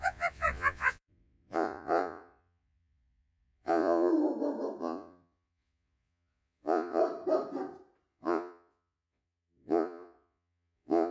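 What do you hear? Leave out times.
A large black dog barking in alarm at a stranger outside the window.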